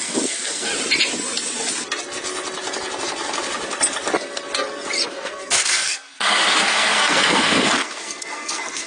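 Tool and metal noise from work on a rusty tractor body: dense clicking, rattling and scraping, which cuts off sharply about five and a half seconds in and then starts again.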